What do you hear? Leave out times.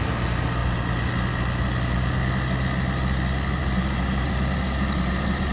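Diesel locomotive of a sugar cane train running steadily as it hauls a line of loaded cane bins past, a low engine note under a broad rolling rumble.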